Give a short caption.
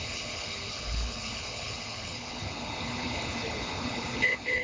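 Small steam tank locomotive standing with steam hissing steadily.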